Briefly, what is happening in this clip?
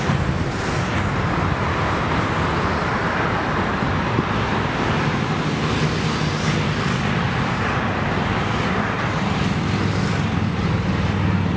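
A procession of Harley-Davidson V-twin motorcycles riding past on the road below, their engines rumbling steadily together and mixed with the noise of road traffic.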